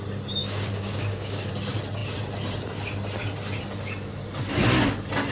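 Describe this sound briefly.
Overlock (serger) sewing machine stitching in several short bursts, with a steady low hum between the runs.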